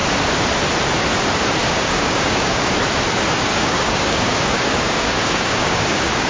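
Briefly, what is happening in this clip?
Steady loud static hiss on the audio channel of the analog FPV video receiver in a Fat Shark Dominator2 headset.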